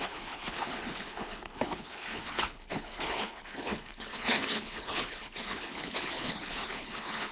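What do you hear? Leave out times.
Clear plastic packaging bags crinkling and rustling in the hands as a machine part is unwrapped and pulled out of a cardboard box, a continuous crackle of many small sharp crinkles.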